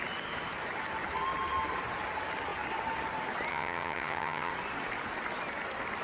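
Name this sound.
applause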